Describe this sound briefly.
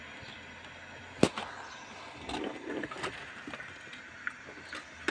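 Handling noise in a car cabin.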